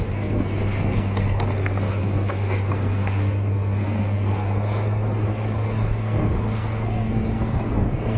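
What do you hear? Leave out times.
Motorboat engine running at a steady low hum, under wind buffeting the microphone and the rush of water.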